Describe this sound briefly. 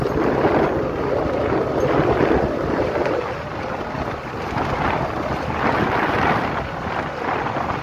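Small motorcycle engine running while being ridden.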